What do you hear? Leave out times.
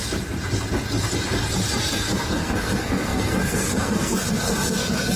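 Steam locomotive approaching and passing close by.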